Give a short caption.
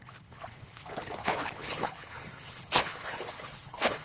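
Repeated splashes and sloshing as a woven bamboo plunge-basket fish trap is thrust down into shallow muddy water by someone wading. The sharp splashes come irregularly, about eight in all, with softer water movement between them.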